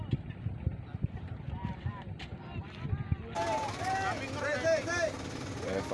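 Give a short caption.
Wind rumbling on the microphone with faint voices.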